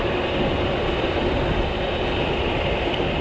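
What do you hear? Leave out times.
Steady wind rush on the microphone and tyre rumble from a Dualtron Spider electric scooter cruising near its top speed on a paved path, with a faint steady whine underneath.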